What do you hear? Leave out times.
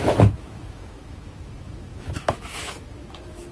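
Soft rustling and handling of tarot cards, in a few short spells.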